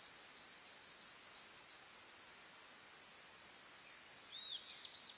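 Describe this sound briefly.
Steady high-pitched insect chorus, with a bird's short chirps breaking in now and then in small clusters.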